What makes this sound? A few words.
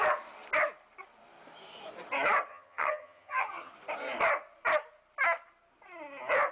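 dog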